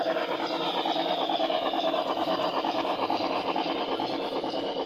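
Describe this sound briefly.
Model train rolling past.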